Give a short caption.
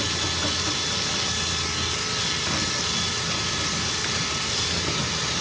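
Power drill spinning a rotary dryer vent cleaning brush through the vent duct.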